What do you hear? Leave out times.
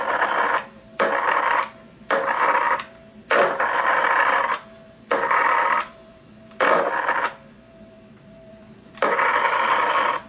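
A microwave oven transformer's high-voltage circuit switched on and off by hand about twenty times, each on-pulse a loud electrical buzz of arcing across a spark gap and a spark plug in water, with a click as it starts and stops.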